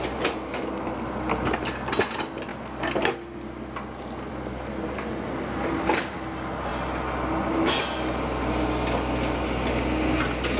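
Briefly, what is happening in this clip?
Diesel engine of a compact tracked excavator running steadily.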